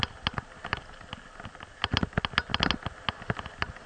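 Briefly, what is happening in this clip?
Bicycle rattling and knocking over a rough dirt and stone track, with sharp jolts from bumps throughout.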